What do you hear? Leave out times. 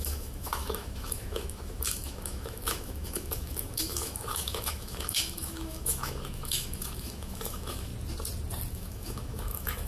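Close-up eating sounds of a person eating with their hand: chewing and biting into chicken, with many short, irregular clicks throughout.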